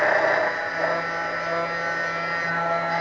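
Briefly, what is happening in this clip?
Cooling fans of an Eltek Flatpack 1500 W power supply starting up.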